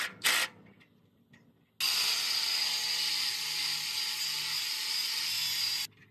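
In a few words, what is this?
power tool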